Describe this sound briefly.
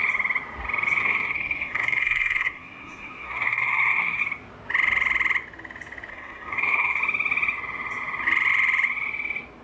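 A chorus of tree frogs calling.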